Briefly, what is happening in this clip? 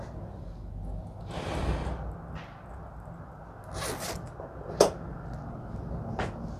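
Plastic clothes hangers and peg hangers clacking against a metal drying rail as laundry is hung up: about fifteen sharp clicks and knocks at uneven intervals, over a low steady background noise.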